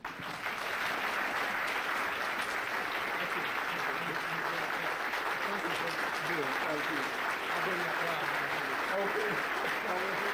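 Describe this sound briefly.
A large audience applauding steadily.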